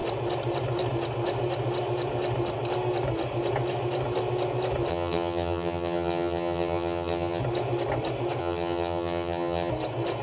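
Singer electric sewing machine running steadily, stitching a zigzag seam through fleece: a constant motor hum with a fast, even patter of needle strokes. It stops suddenly just before the end.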